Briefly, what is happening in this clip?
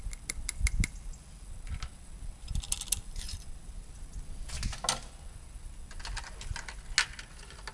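Small clicks, clinks and rattles of muzzle-loading gear being handled as a black-powder pistol is charged: a powder tube and funnel knocking against the barrel.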